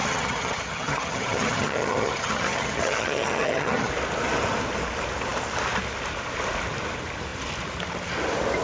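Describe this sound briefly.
Killer whales (orcas) blowing as they surface.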